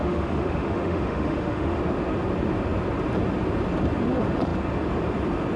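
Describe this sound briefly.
Snowplow truck running close by, a steady engine-and-road noise.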